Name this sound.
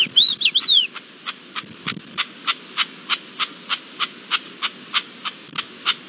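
ticking, bird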